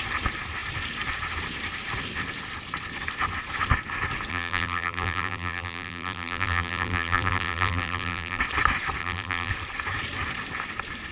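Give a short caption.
Mountain bike rolling over sandstone slickrock: a steady hissing rush of tyre noise, with scattered knocks and rattles from the bike over bumps in the rock.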